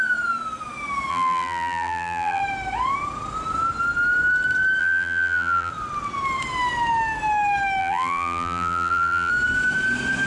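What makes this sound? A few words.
fire engine siren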